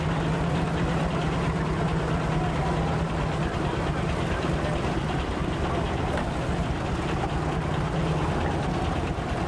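Case steam traction engine running under belt load, driving a portable sawmill: a steady mechanical running noise with a low hum that fades briefly about four seconds in and then returns.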